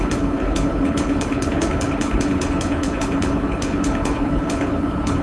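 Quick, light clicks in irregular runs of several a second, from the slide controls as the presentation is skipped forward several slides, over a steady electrical hum in the room.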